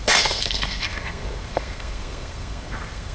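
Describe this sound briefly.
A quick string of about seven rifle shots from two hunters firing together, one rifle a 6.5 Grendel. Shortly before the last shot comes a short falling whine: a ricochet, the sign of a bullet tumbling in flight and quickly bleeding off velocity and energy.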